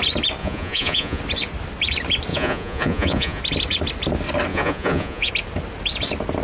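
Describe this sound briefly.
Freshly hatched ducklings peeping.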